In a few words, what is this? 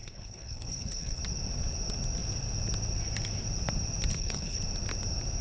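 crickets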